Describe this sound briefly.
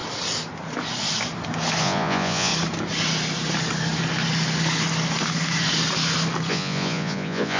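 Scraping, rustling and knocks of a spare tire being handled and loaded into the back of a truck.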